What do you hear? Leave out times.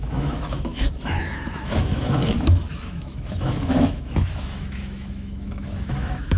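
Rustling and scraping with scattered knocks as a person crawls through a cramped attic over loose-fill insulation and wooden trusses.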